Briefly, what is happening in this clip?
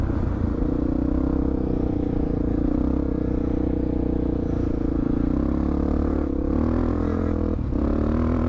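Off-road motorcycle engine running under changing throttle, its pitch rising and falling repeatedly as it revs up and eases off, with a few knocks and clatter along the way.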